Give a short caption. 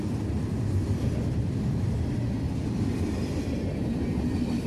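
Intermodal freight cars of a passing train rolling by close at speed.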